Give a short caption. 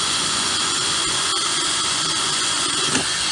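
About a dozen sharp, ringing metal taps, a hammer striking the steel rail to mark a hole.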